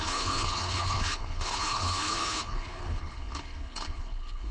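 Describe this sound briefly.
1981 Yamaha YZ250's single-cylinder two-stroke engine revving hard and falling back again and again as it is ridden around a motocross track, with wind buffeting the microphone.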